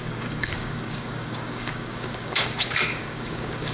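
Close-miked mouth sounds of eating corn on the cob: soft smacks, then two sharper wet clicks about two and a half and three seconds in, as she goes to bite the cob, over a faint steady low hum.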